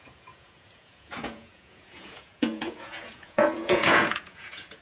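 A slotted steel frying spoon clanks against metal as fried pakoras are lifted out of the kadai's oil and tipped onto a plate. There is a faint knock, then two louder clanks with a brief ringing tone about a second apart, the second with a clattery scrape.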